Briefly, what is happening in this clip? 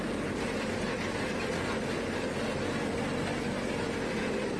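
Tractor-mounted m.i.t.r.a. Storm Duster's blower and the tractor's engine, loud and close, pumping out pesticide powder with a dense steady rush.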